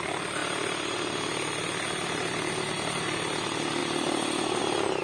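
Kenwood electric hand mixer running steadily at speed, its beaters whisking egg whites in a plastic bowl, with a constant motor whine; it winds down right at the end.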